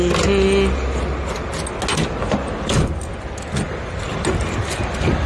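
A bunch of car keys jangling, with sharp clicks at the car's door handle as the car is closed up: two loud clicks about a second apart near the middle and softer ones later.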